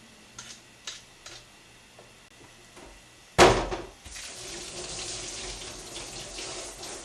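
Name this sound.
vegetable peeling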